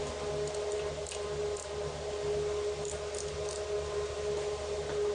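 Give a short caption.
Socket ratchet clicking in short runs of a few strokes as intake manifold bolts on a Buick 455 V8 are snugged down in a first tightening stage. A steady low hum runs underneath.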